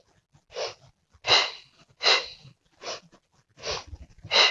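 A person's short, sharp breaths, about seven at an even pace of a little over one a second. This is the Pilates "double breath" pattern, paced to side-lying forward leg kicks.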